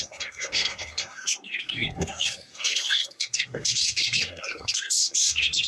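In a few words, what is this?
budgerigar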